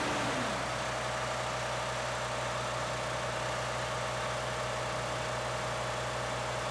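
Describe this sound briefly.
Diesel engine of a Class 8 truck idling steadily while its alternator's charging output is tested.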